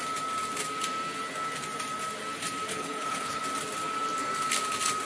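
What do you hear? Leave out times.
Parkside PLS 2600 B2 electric leaf blower/vacuum running at full speed: a steady high motor whine over rushing air.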